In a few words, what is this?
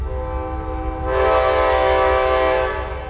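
train horn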